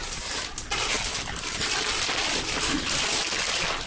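Black paper bag rustling and crackling, picking up about a second in, as a book is pulled out of it.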